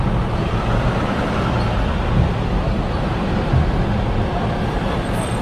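Steady road traffic noise: a continuous low rumble and hiss of passing vehicles with no single event standing out.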